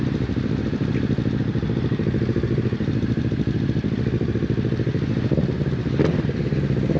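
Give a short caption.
Yamaha Tracer 7's 689 cc parallel-twin engine running through a DSX-10 aftermarket exhaust, heard on board.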